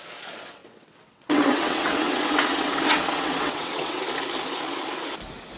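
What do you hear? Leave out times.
Kitchen tap running hard into a plastic bucket in a steel sink.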